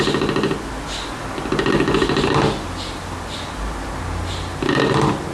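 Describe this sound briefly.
Homemade three-piston Stirling engine running.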